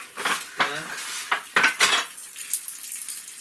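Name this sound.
plastic pipe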